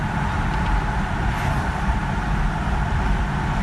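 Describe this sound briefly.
Engine and road noise inside a moving Audi A6's cabin. A steady low engine drone sits over tyre and wind noise and drops slightly in pitch as the car slows.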